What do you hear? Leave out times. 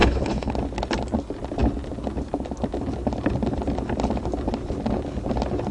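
Tramper off-road mobility scooter driving over a rough, stony chalk track: a steady rattling and crunching from the wheels and frame.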